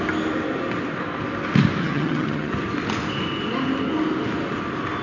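Low hum of a large sports hall with a few scattered table tennis ball clicks from play at other tables, the clearest about one and a half seconds in and a lighter one about a second later.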